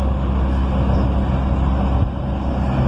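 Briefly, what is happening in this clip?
Dubai Metro electric train running, heard from inside the car: a steady low hum and rumble of motors and wheels on the track, with a few faint ticks.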